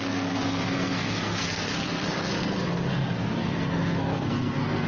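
Several bomber-class stock car engines running hard together as the cars race around a dirt oval, their steady pitches overlapping over a constant rush of noise.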